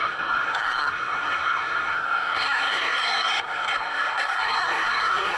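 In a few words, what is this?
motorcycle engine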